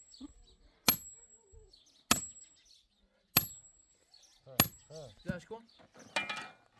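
A sledgehammer striking the head of a steel bar held upright in stony ground: five ringing metal-on-metal blows about a second and a quarter apart, driving the bar in to open a hole. A man's voice follows briefly near the end.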